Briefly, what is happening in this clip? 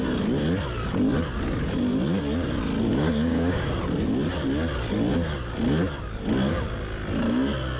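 KTM enduro motorcycle engine revving up and down in repeated quick blips of the throttle while riding over rough, log-strewn ground.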